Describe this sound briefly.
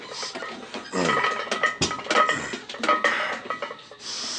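Effortful grunts and breaths of a lifter pressing a loaded Smith machine bar through a set, with metallic clinks from the bar and weight plates.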